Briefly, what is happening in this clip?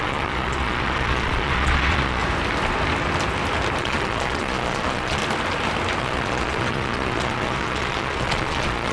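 Steady rain falling on a sheet-metal roof: a dense, even patter of drops.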